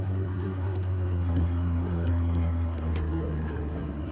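Boat motor running steadily at low speed, a low droning hum that swells a little and eases off near the end, with a couple of faint ticks.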